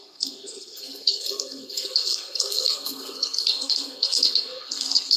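Spinach pakoras (gram-flour batter fritters) deep-frying in hot oil in a karahi: a sizzle of dense crackling pops that grows busier about half a second in.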